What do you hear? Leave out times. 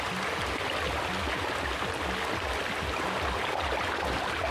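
Water splashing and churning steadily as a dense shoal of baby hybrid magur catfish thrash at the pond surface while feeding, with a faint regular low beat underneath.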